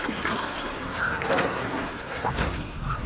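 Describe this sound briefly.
Shallow water splashing and churning as a crowd of mugger crocodiles feeds on fish, lunging and snapping at them. The splashes come irregularly.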